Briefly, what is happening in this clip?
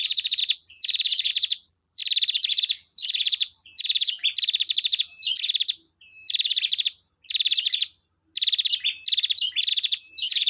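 Female prenjak (prinia) giving its long 'tir' call.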